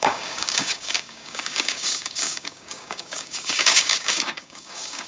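Paper rustling and crinkling as printed papers are picked up and leafed through, with a sharp knock about a third of half a second in and a louder flurry of handling about three and a half seconds in.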